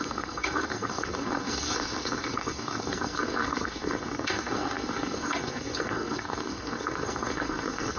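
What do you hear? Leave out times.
Floured deer backstrap pieces frying in hot grease in a cast-iron skillet, a steady crackling sizzle. A few sharp clicks come from the metal tongs against the pan as the pieces are turned.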